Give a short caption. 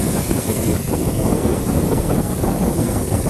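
Ocean surf breaking and washing up a shallow beach, a steady rush of water, with wind buffeting the microphone.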